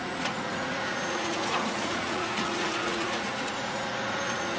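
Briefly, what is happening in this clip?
Industrial car shredder tearing a crushed car body apart: a steady machine drone under the crunching and ripping of sheet metal, with sharp cracks now and then.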